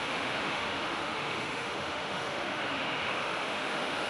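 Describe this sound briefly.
Jet airliner engines running across the airfield: a steady broad noise with a faint high whine.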